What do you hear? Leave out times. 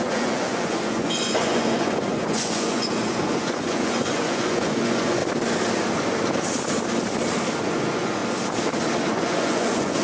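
A 5000-ton hydraulic open-die forging press working a red-hot steel forging.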